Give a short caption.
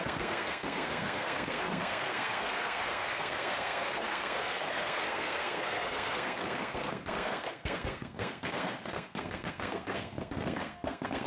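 A long string of firecrackers bursting on the road.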